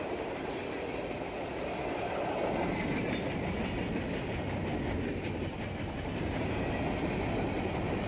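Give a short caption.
Freight train cars (tank cars, boxcars and covered hoppers) rolling past close by.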